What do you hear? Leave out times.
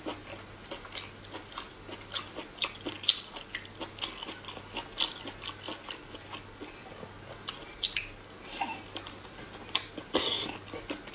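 Close-up eating of spicy squid: chewing with frequent, irregular sharp clicks and taps, as of utensils against a dish. A low steady hum sits underneath.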